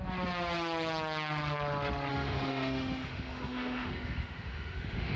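Small aerobatic propeller plane making a low pass: its engine and propeller drone falls steadily in pitch as it goes by. It is loudest about a second in, then fades.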